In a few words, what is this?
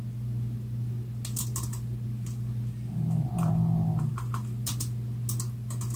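computer keyboard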